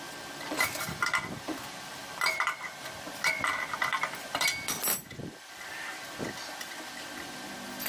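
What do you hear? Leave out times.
Wrench and rusted steel fittings of an old air-compressor tank clinking and scraping as a fitting assembly is worked loose.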